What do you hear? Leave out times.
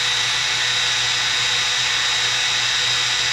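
Cordless drill on its lowest setting driving the screws of a smart lock's mounting plate.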